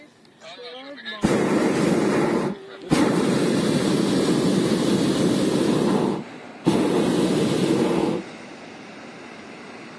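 Hot-air balloon's propane burner firing overhead in three loud blasts, each starting and stopping abruptly, the middle one about three seconds long and the others shorter. A lower steady hiss stays on after the last blast.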